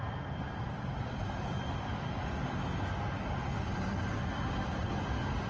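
LA Metro Rail light-rail train passing at street level, a steady rumble of wheels on the track.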